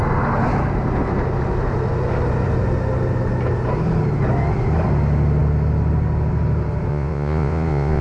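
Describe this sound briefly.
Honda Gold Wing DCT's flat-six engine running while riding.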